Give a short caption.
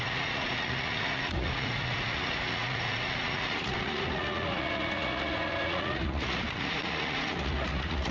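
Garbage truck's diesel engine running while the Wayne Royal GT rear loader's claw cart tipper lifts and dumps a wheeled cart into the hopper.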